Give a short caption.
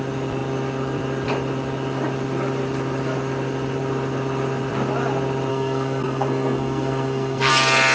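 Table saw motor running with a steady hum.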